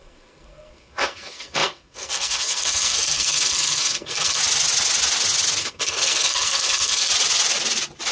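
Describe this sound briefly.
A wooden block rubbed by hand across a sheet of sandpaper laid flat on a table.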